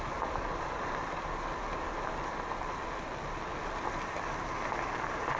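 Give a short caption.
Wind buffeting the camera microphone: a steady low rumbling noise, with a few faint scattered clicks.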